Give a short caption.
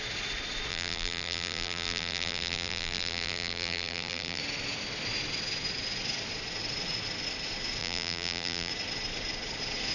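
Pratt & Whitney PT6A turboprop of a Lancair Evolution spooling up after engine start.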